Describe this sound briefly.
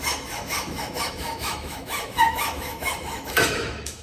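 Hacksaw cutting through the wooden hammer handle where it sticks out above the head, in quick back-and-forth strokes.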